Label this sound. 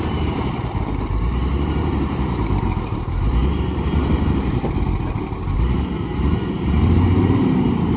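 dump truck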